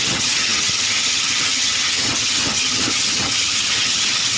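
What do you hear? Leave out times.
Compressed-air paint spray gun hissing steadily while spraying paint, with brief dips a few times and a steady low hum underneath.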